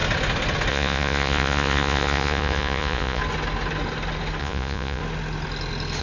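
Eicher tractor's diesel engine idling steadily, with a low, even knocking beat.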